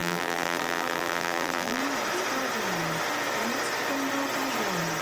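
Tourist flower train running along its route, heard from on board: a steady running noise with a low hum that keeps gliding up and down in pitch.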